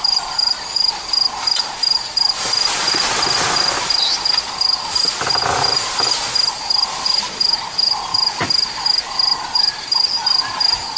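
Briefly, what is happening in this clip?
An insect chirping in an even, rapid pulse at one high pitch, with scattered clicks and rustles.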